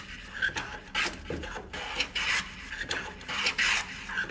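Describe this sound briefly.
Hand plane shaving along a board's edge in repeated strokes, each a short rough hiss of the blade cutting wood.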